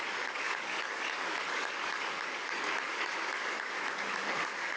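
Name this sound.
applause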